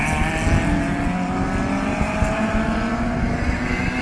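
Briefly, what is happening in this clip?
A large pack of saloon race cars running through a hairpin, many engines overlapping, each rising in pitch again and again as the cars accelerate out of the corner and shift up.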